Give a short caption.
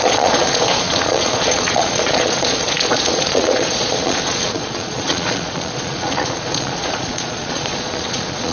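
Sausage slices sizzling and crackling in hot oil in a frying pan.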